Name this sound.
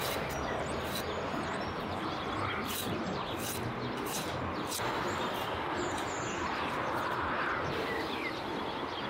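bird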